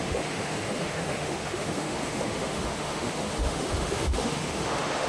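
Fast glacial river flowing, a steady soft rush of water, with a few low thumps about three and a half seconds in.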